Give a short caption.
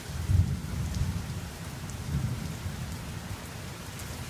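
Steady rain falling on pavement and foliage during a thunderstorm.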